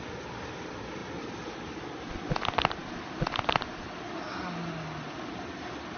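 Footsteps knocking on wooden stairs: two short clusters of sharp knocks about two and a half and three and a half seconds in, over a steady background hiss.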